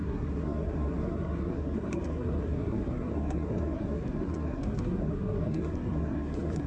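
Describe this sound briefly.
Bobcat E50 mini excavator's diesel engine and hydraulics running steadily, heard from inside the closed cab, with a steady hum throughout.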